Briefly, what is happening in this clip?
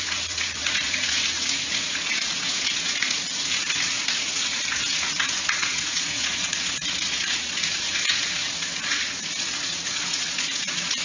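Shower running, its spray hissing steadily onto a tiled floor.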